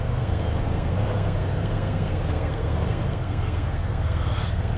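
Motorcycle engine running at low revs, a steady low hum with no revving.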